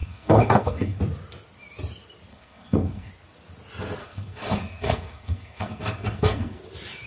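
Wood knocking and rubbing against wood as a wooden boat plank and its clamps are handled. One sharp knock comes about half a second in and another about two and a half seconds in, then lighter scattered knocks and scrapes.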